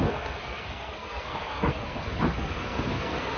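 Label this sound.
wind noise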